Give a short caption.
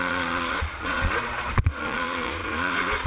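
Yamaha YZ250 dirt bike engine revving up and down repeatedly as it is ridden, with a few sharp knocks now and then.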